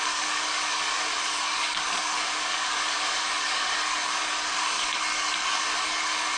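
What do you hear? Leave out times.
Electric heat gun running steadily, blowing hot air onto a ball bearing to expand it so it will slide onto the crankshaft. A few light clicks come through over the steady blowing.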